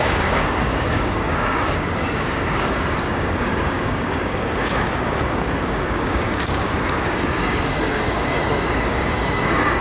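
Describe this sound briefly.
Electric motor and geared drivetrain of a scale RC crawler truck whining as it creeps over leaves and grass.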